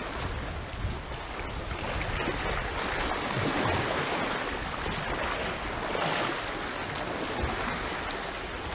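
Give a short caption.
Small sea waves washing against rocks: a steady rushing noise that swells and eases.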